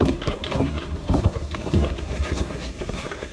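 Footsteps on wooden decking and through a doorway: a string of soft, uneven steps about one every half second, over a low rumble of camera handling.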